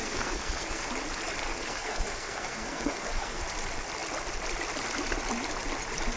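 Steady rippling of a shallow creek current running over stones where it enters the river.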